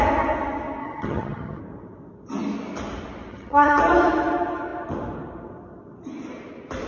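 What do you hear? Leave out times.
A woman doing burpees.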